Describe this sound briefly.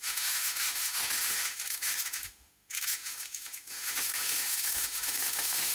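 Kitchen foil crinkling and crumpling as it is handled and pulled back from an oven-roasted chicken, in several stretches broken by short pauses.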